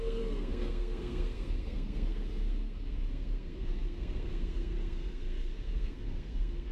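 Car engine heard from inside the cabin at high revs during a hard acceleration run. Its note drops in pitch about half a second in, then settles to a lower, steadier tone under loud road and wind noise.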